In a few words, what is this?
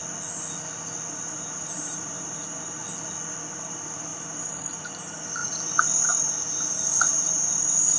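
crickets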